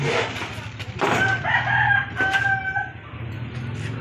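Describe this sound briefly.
A rooster crowing.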